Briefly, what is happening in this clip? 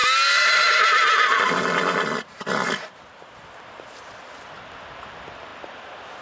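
A horse whinnying loudly.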